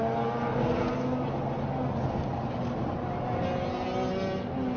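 Car engine and exhaust drone while cruising on an expressway, heard from inside the car. The steady note climbs slightly in the first second and drops a little about three and a half seconds in.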